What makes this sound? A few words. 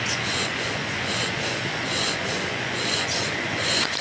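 outdoor ambience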